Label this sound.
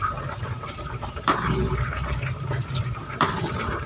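cooking pot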